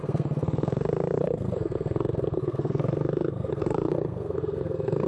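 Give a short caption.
Honda Z50R pit bike's small single-cylinder four-stroke engine running under throttle, its pitch rising and falling again and again as the throttle is worked. Short clattering knocks run through it as the bike rides over rough bare rock.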